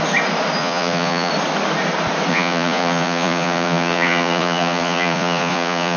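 Forest ambience: a steady hiss with a few short, high chirps a second or two apart, the loudest a little under half a second in, and a thin high whistle about half a second in.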